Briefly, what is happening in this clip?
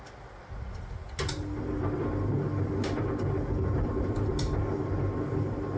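Huwa Deluxe 65 washing machine turning its drum in the wash cycle.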